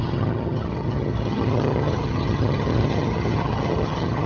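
Helicopter in flight: a steady drone of rotor and engine noise with a strong low hum.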